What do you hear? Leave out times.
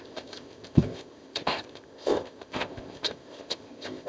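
Close-miked mouth sounds of a person eating: irregular chewing with crisp crunches, clicks and smacks, and three longer, louder mouth noises spread through. A faint steady low hum runs underneath.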